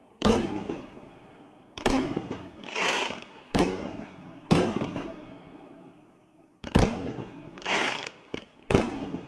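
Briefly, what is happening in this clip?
A 1.2-inch 100-shot consumer fireworks cake firing shot after shot.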